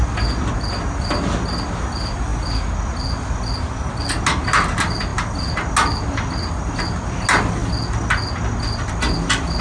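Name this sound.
cricket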